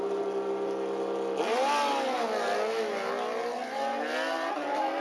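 Two drag-racing motorcycles on the start line, their engines holding a steady note, then launching about one and a half seconds in. The engine sound jumps sharply and the pitch rises, dips and climbs again as they accelerate away down the strip.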